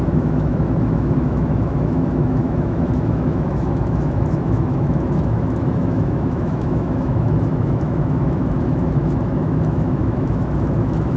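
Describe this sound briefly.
Steady cabin noise of a Boeing 737-8 MAX in flight: a low, even rush of airflow and engine hum from its CFM LEAP-1B turbofans, with faint steady tones under it.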